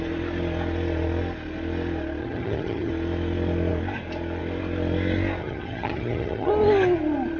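Yamaha dirt bike engine running steadily under way, with a quick rev up and back down about six and a half seconds in.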